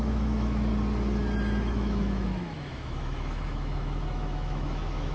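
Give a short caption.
Large farm diesel engine running steadily under throttle.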